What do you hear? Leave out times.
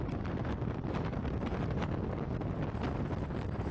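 Wind buffeting the microphone on a jet boat moving at speed, over the steady noise of the boat's engine and the water rushing past the hull.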